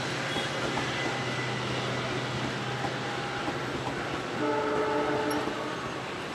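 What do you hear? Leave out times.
Passenger coaches of a diesel-hauled express train passing at speed close by: a steady rush of wheel and air noise with the wheels clattering over the rail joints.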